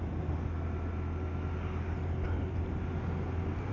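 Honda Monkey 125's single-cylinder four-stroke engine running steadily at cruising speed, mixed with wind and road noise from riding.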